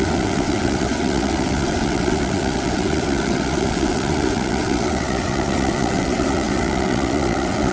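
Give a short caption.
A motor running steadily over a heavy rushing noise.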